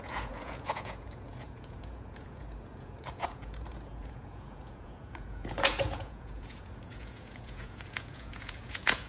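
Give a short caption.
Thin white wrapping paper being crumpled and rustled by hand, heard as scattered short crinkles and sharp clicks with quiet handling between them, over a faint steady low hum.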